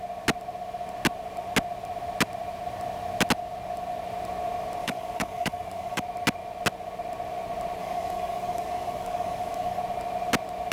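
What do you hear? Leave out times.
Open-mic hiss on an aircraft intercom and radio audio feed: a steady hiss carrying a constant whine, broken by irregular sharp static clicks.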